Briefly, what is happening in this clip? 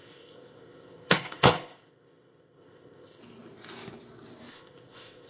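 Ripe plantain being peeled by hand.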